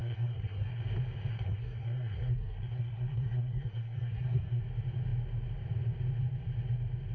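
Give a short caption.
Steady road noise of a car cruising at highway speed, heard from inside the cabin: a constant low hum of engine and tyres with a fainter hiss above it.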